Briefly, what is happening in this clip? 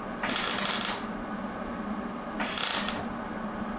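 MIG welder laying tack welds on a floor-pan patch.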